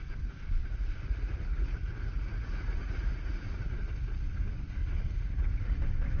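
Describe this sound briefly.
Wind buffeting the microphone and water rushing under a wakeboard as it is towed across a lake by a cable-ski tow.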